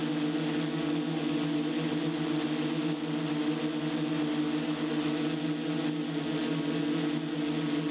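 A steady mechanical drone, like a motor running at constant speed, holding one pitch without rising or falling.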